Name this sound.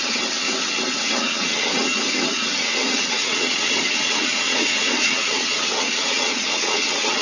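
floor cleaner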